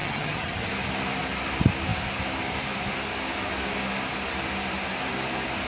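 A steady mechanical hum with a faint hiss, with one brief knock about one and a half seconds in.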